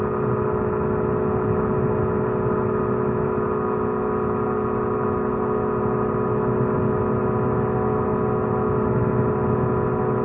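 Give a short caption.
A gyroplane's engine runs steadily in flight, heard from an onboard camera.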